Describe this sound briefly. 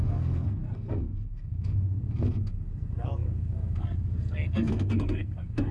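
A Toyota Tacoma's engine running steadily as it crawls over boulders.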